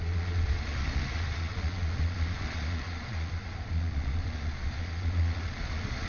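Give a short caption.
A 2002 Lexus IS300's 2JZ-GE inline-six running hard under load through an autocross course, its deep engine note rising and falling, under a heavy rush of wind noise.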